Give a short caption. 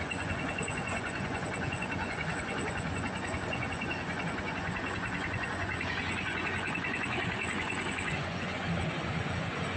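Single-cylinder diesel engine running steadily, driving a corn sheller as whole cobs are fed into its drum, with the dense clatter of kernels being stripped and thrown out.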